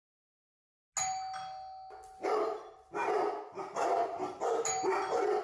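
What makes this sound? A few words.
doorbell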